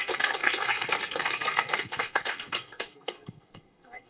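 Audience applauding, the clapping dying away about three and a half seconds in.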